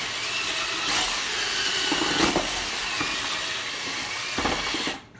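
Cordless drill with a mixing paddle running steadily, churning water-thinned joint compound in a plastic bucket; it stops abruptly about five seconds in.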